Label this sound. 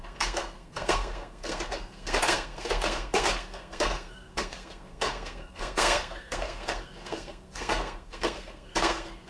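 potato masher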